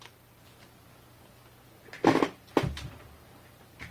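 Objects handled on a workbench: a short clatter about two seconds in, then a knock with a low thud half a second later, over a faint steady hum.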